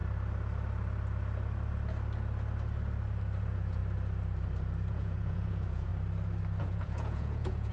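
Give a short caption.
Komatsu D31 bulldozer's diesel engine running steadily.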